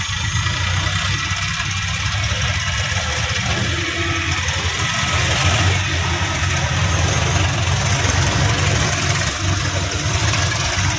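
Diesel engines of a farm tractor and a JCB 3DX backhoe loader running steadily: a low, even hum with a hiss over it.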